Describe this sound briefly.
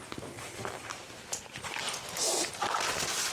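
Handling noise: small clicks and knocks as a handheld audio recorder is set down on a metal shelf.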